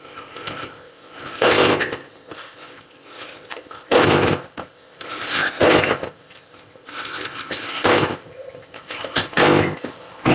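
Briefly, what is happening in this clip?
Die-cast metal toy cars clacking and knocking against one another and a tabletop as they are handled by hand.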